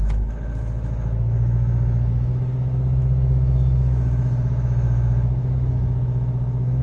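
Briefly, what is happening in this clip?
Isuzu MU-X's remapped 1.9-litre RZ4E four-cylinder turbodiesel running with a steady low drone, heard from inside the cabin.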